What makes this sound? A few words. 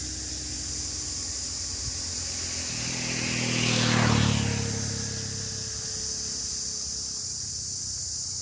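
vehicle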